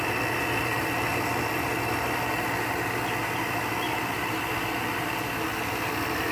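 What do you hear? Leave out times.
GE window air conditioner running: its LG rotary compressor and fan give a steady hum with a low tone. It is just after startup, before head pressure has built, and the unit still has a full refrigerant charge and blows cold.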